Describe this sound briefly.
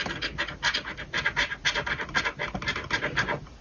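A scratch-off lottery ticket being scratched off in quick, rapid strokes, faint, in two spells.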